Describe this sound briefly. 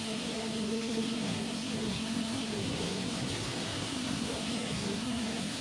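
Steady running noise inside a passenger train carriage: a loud even rumble with a steady humming drone.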